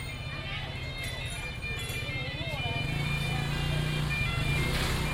Ln., Minzu Rd., Zhongli Dist. - Fruit wholesale business district
Fruit wholesale business district, traffic sound
Taoyuan City, Taiwan, 27 June 2017